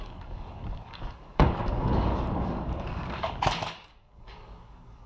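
Knocks, then a sudden loud rough scraping rustle with a low rumble lasting about two seconds, from a body-worn action camera's microphone rubbing against clothing, gear or a wall as the player moves. A sharper scrape comes near the end of it, then it drops away.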